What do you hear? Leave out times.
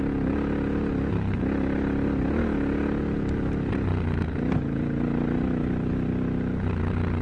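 Yamaha Ténéré 700 Extreme's 689 cc parallel-twin engine, ridden off-road, its revs rising and falling with the throttle.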